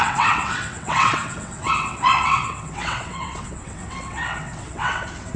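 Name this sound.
dog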